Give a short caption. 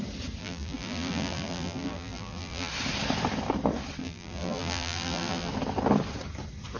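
Dense, not-yet-broken-in sponges squeezed in a tub of thick pine-cleaner suds: wet squelching with the crackle of foam, swelling with each squeeze.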